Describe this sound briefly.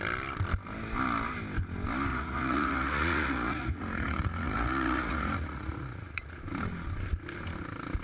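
Sport quad's engine, heard from on board, revving up and down over and over as the ATV accelerates and backs off along a rough dirt track. Occasional sharp knocks come from the machine bouncing over bumps.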